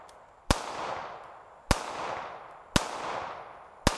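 Star BM 9mm pistol firing four shots, about one a second, each sharp report trailing off in a long fading echo.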